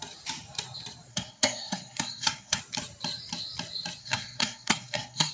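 Wire whisk beating a runny egg mixture in a ceramic bowl, the wires clicking against the bowl about four times a second.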